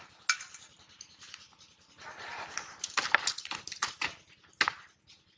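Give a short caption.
Close-up handling sounds of fish and hooks on a plastic sheet.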